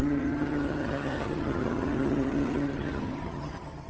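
KTM 200 Duke's single-cylinder engine pulling up through the gears: its pitch rises, drops at an upshift about one and a half seconds in, climbs again, then falls away as the throttle closes at about three and a half seconds.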